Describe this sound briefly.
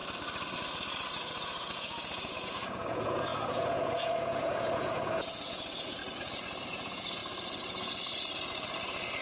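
Homemade engine-driven circular log saw (gergaji srekel) cutting johar wood. It runs continuously, and the sound of the cut changes in about four spells as the blade goes through the wood.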